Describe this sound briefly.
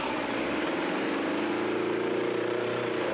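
Off-road trial buggy's engine revving hard under load as it claws through deep mud.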